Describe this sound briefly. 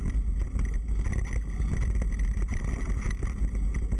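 Wind rumble on the microphone and the rattle and jolting of a mountain bike riding fast down a dirt singletrack trail, loud and continuous, with many small knocks.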